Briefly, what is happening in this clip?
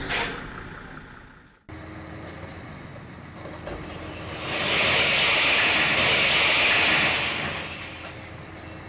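Dump truck engines running in two clips. In the first, dirt drops into the steel bed with a couple of knocks.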